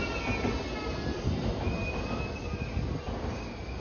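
JR East E7 series Shinkansen pulling out of the station, its cars rolling past with a steady rumble of wheels on rail and high, thin wheel squeals that come and go. The rumble eases slightly as the last car passes near the end.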